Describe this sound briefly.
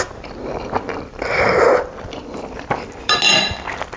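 Crunchy bites into fried chicken wings and chewing, heard close up through a clip-on microphone.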